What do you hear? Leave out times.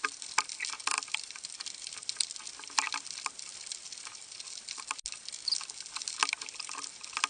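Underwater sound of a shallow surf zone.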